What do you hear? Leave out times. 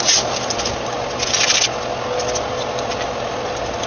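Scattered short rustles, clicks and scrapes of cooking at a frying pan on the stove, such as a seasoning packet being torn and shaken and a utensil stirring the pan, over a faint steady hum.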